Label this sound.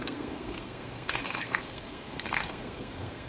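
puzzle cube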